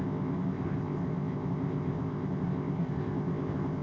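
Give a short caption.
Boeing 737 MAX cabin noise while taxiing: the CFM LEAP-1B engines at low taxi thrust give a steady low hum and rumble, with no spool-up.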